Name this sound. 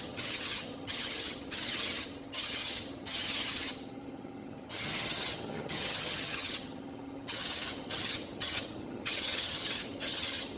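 spray gun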